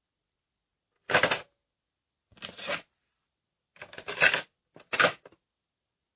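Plastic clicks and clacks from the cassette deck of a Philips Roller D 8007 boombox as a tape cassette is slid into its open door and the door is pushed shut. There are four short bursts of handling noise, the loudest a sharp snap about five seconds in.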